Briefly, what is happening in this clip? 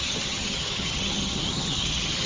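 Gravity-feed compressed-air spray gun hissing steadily as it sprays the green colour coat onto a car bonnet over grey base coat.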